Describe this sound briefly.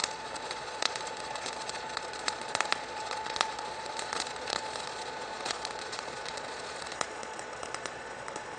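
Gas-shielded (dual shield) flux-core arc welding on a vertical test plate.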